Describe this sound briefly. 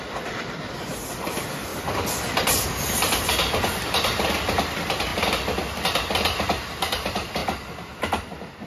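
Electric multiple-unit passenger train passing close by at speed, its wheels clattering over the rail joints.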